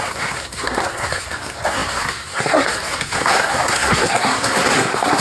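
Footsteps wading through ankle-deep water on a flooded trail: repeated, irregular splashing and sloshing.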